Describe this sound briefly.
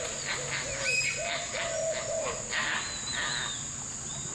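Night rainforest ambience: a steady high-pitched insect drone.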